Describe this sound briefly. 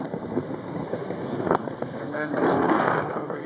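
Wind blowing across a phone's microphone.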